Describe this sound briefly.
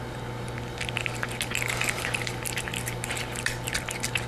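A cat eating wet food from a stainless steel bowl close up.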